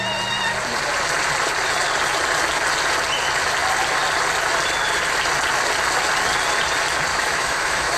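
A violin tune ends under a second in, and steady applause from an audience follows.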